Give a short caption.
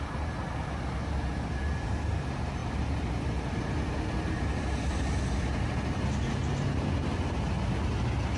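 Diesel engine of an International HV607 roll-off truck running while its Galfab hydraulic hoist raises the roll-off frame.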